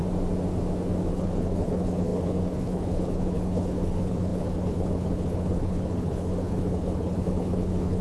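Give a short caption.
A steady low hum with a band of hiss under it, unchanging throughout, with no distinct events.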